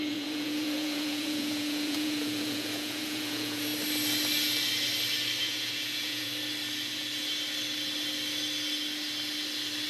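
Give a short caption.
Twin-shaft cardboard shredder driven by a 2 HP electric motor, running with a steady hum while its interlocking cutter blades chew corrugated cardboard into small pieces.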